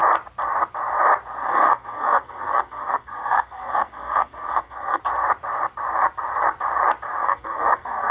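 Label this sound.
radio static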